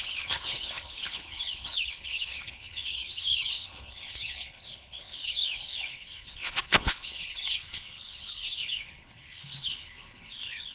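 Many small birds chirping continually, a dense chatter of short quick chirps. Two sharp knocks about six and a half seconds in.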